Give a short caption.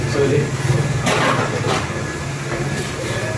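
Steady low hum of a 12-volt battery-powered popcorn machine's stirring motor while the oil heats, with a few short clicks and voices in the background.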